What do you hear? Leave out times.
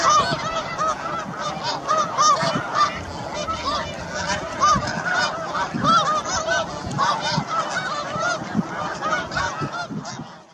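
Small birds chirping in short, spaced notes.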